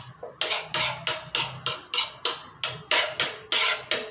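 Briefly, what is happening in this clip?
Steel spoon scraping and tapping against a metal frying pan while stirring and breaking up egg white and lime juice as it sets in the heat.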